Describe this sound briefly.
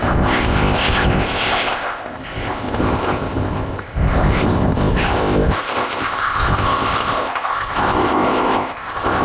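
Wind rushing over the camera microphone while skiing, with skis hissing and scraping over the snow.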